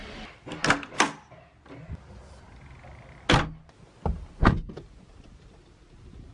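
A run of short, sharp clicks and thunks: a hard-shell suitcase's telescopic handle being worked, then a car door being pulled shut, with the loudest thunk a little before five seconds in.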